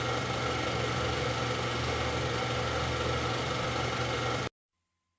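A steady mechanical running noise that cuts off suddenly about four and a half seconds in, followed by near silence.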